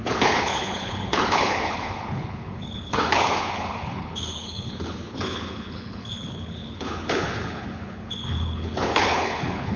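Squash rally: the ball cracks off rackets and walls about once every one to two seconds, each hit ringing in the enclosed court, with short squeaks of court shoes on the wooden floor between the shots.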